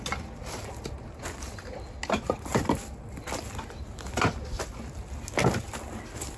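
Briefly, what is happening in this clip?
Split firewood logs clunking against one another as they are handled and stacked: about ten hollow wooden knocks at irregular intervals, some with a short ring after them.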